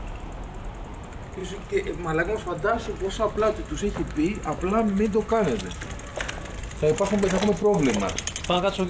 Berlin: Vermessungspunkt Friedelstraße / Maybachufer - Klangvermessung Kreuzkölln ::: 29.06.2012 ::: 02:07